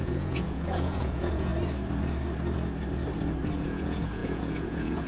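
A motor engine running steadily with a low, even drone.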